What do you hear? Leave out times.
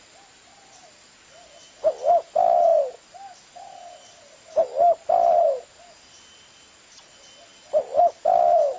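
Spotted dove (tekukur) cooing.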